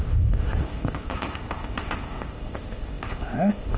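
Chalk on a blackboard as an equation is written: an irregular series of sharp clicks and taps, with a few low thumps at the start.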